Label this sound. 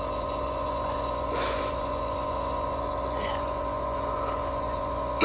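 cough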